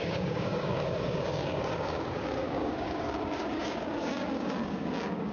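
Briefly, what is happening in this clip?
F-16 Fighting Falcon fighter jet flying past during a high-G manoeuvre.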